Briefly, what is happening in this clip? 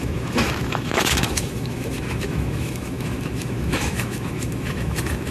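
Fillet knife cutting along a crappie on a cutting board: faint scraping and crackling of the blade through scales, skin and flesh.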